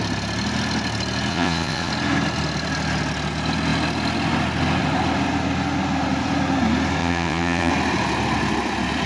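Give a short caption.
Sonalika DI-50 RX tractor's diesel engine running steadily as it pulls a rotary tiller through a flooded paddy field, its pitch rising and falling slightly a few times.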